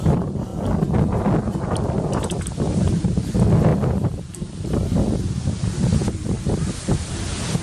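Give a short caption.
Wind buffeting the microphone, a loud low rumble over the wash of surf breaking on the beach.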